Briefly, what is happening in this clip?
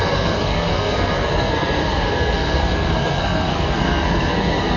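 Electric wall-mounted hand dryer blowing: a loud, steady rush of air that starts suddenly.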